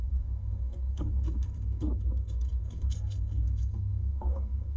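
Freshly landed albacore tuna beating against the boat's deck, an irregular patter of quick taps starting about a second in, over a steady low rumble.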